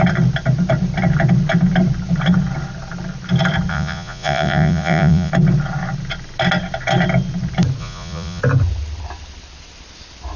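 Metal clicks and clinks of a chuck key turning the jaw screws of a four-jaw lathe chuck as the ER32 collet adapter is clamped in, over a steady low hum. The clinks stop about nine seconds in, and the hum drops lower.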